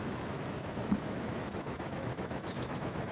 Sabado Tarde Rd, Goleta, CA, USA - Sabado at Night
Recording taken at night on Sabado Tarde Road. Crickets and some sort of bird can be heard as well as the street activity such as bicyclists riding by.
Santa Barbara County, California, USA, 22 October 2019